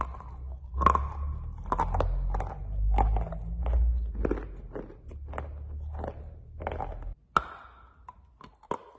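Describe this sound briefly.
Close-up biting and chewing of pieces of white chalk.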